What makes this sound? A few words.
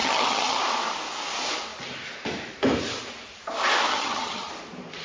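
plastering trowel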